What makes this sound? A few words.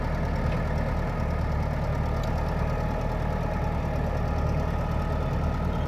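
bulldozer engine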